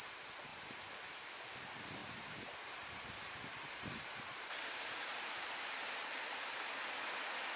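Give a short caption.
Forest insects droning in a steady, high-pitched, unbroken single tone.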